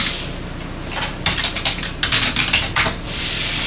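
Typing on a computer keyboard: a quick, irregular run of key clicks from about one to three seconds in, then a faint swelling hiss near the end.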